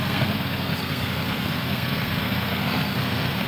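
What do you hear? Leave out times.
Pickup truck engine running, heard from inside the cab as a steady low drone.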